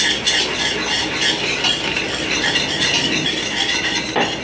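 Wire whisk scraping around the bottom of a stainless steel stock pot in quick repeated strokes, whisking chicken stock into a thick roux. A single sharp clink comes about four and a half seconds in.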